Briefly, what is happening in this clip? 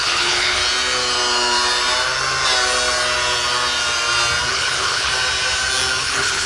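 Angle grinder cutting through a black plastic valve box: a steady motor whine whose pitch dips and recovers each time the disc bites into the plastic.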